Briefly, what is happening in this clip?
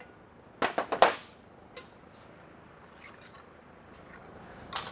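Hammer striking a sheet-metal patch backed by a body dolly, folding over the patch's lip.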